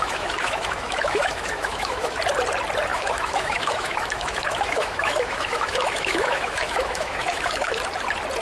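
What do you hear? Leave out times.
Water trickling and bubbling in an aquarium: a steady fizzing with many small crackles that does not let up.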